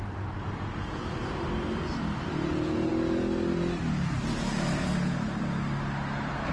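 A road vehicle's engine accelerating nearby: its pitch climbs, drops at a gear change about halfway through, then climbs again, over a steady hum of street traffic.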